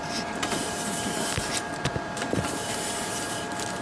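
Microfilm reader's motorized film transport running fast, a steady mechanical whine of several fixed tones as the film winds between the spools. Two sharp clicks come about a second and a half and two and a half seconds in.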